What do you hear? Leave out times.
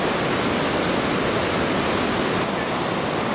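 Whitewater rapid pouring over rock ledges: a steady, loud rush of water noise without let-up.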